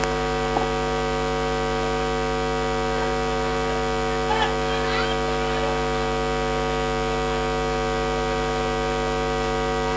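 Steady electrical mains hum with a buzz of many overtones from the pub's karaoke sound system, idling between songs with nothing playing through it.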